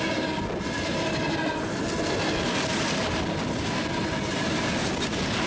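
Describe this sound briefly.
A VL80S electric freight locomotive passes at speed.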